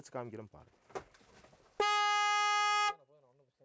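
Electric car horn wired up and sounded on test: one loud, steady blare lasting about a second, starting and stopping abruptly.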